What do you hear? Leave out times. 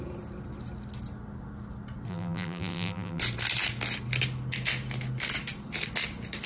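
Food being prepared by hand at the table: clusters of quick, sharp clicks and snips.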